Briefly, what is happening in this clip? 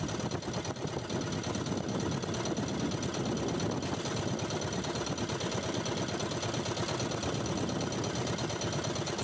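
Small outrigger boat's engine idling steadily, loud and close, with no pauses or changes.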